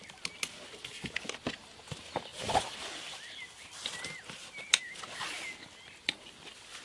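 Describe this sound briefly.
Handling noise from packing up a folding portable solar panel and unplugging its cable from a portable power station: scattered clicks, knocks and rustles.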